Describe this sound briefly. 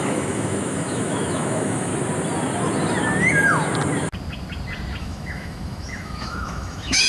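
Oriole calling.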